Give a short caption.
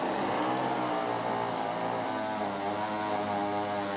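Sawmill machinery running steadily: the chain log conveyor feeding a log into the saw, with a pitched whine that wavers up and down as the saw works.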